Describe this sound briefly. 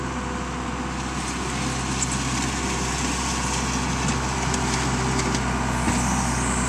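Case 1840 skid steer's diesel engine running steadily as the loader drives forward and scoops debris into its bucket.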